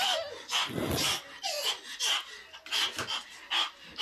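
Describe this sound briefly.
Pomeranian whining.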